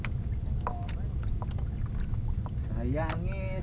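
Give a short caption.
Steady low rumble of a small fishing boat at sea, with scattered light clicks and knocks from the tackle as a fish is played on a rod.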